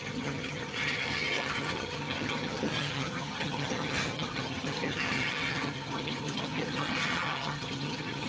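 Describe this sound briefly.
Thin, bubbling pea-and-paneer curry sloshing in a pan as a wooden spatula stirs it.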